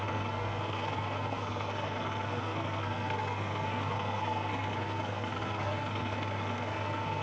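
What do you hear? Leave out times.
Milling machine running steadily, a face mill taking a roughing cut across the top of a cast iron straight edge.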